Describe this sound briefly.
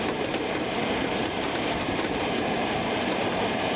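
Steady running noise of a moving truck, engine and road rumble mixed with wind rush, unbroken throughout.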